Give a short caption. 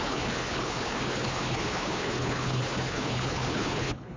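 Water rushing past a motorboat under way, with the steady low hum of its engine.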